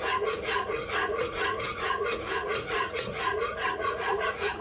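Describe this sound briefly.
Wire whisk beating milk and cream into a butter-and-flour roux in a pot.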